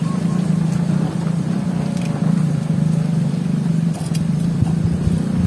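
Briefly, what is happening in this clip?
A steady low motor drone.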